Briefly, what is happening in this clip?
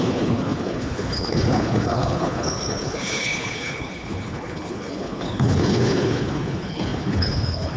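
Futsal ball being kicked and bouncing on a wooden gym floor, four sharp thuds echoing through the hall, with short high squeaks of players' shoes on the floor in between.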